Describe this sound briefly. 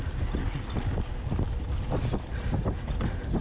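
Wind buffeting the microphone of a camera on a mountain bike, over the rumble of knobby tyres on a dirt track and a steady run of small knocks and rattles from the bike over bumps.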